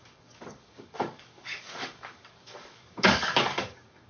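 Clothes and a fabric bag being handled: a string of rustles and soft knocks, with the loudest, longer rustle about three seconds in. A bird chirps faintly about half a second in.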